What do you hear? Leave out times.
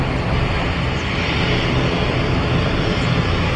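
Jet airliner engines running steadily, a hum with a held whine.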